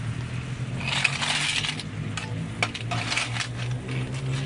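Scallops in their shells clinking against each other and the metal pot as they are stirred, with a cluster of clinks about one and a half seconds in and a few single ones after. A steady low hum runs underneath.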